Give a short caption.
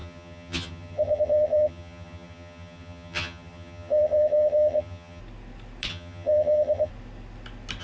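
Morse code practice tone from the LCWO Morse Machine trainer.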